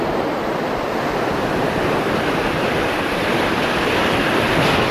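Sea surf breaking and washing over shoreline rocks: a steady rushing of water.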